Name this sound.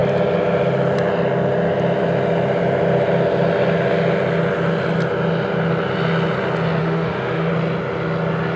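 ultralight aircraft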